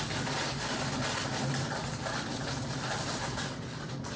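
Rustling and light knocking of objects being handled and moved about, over a low steady hum.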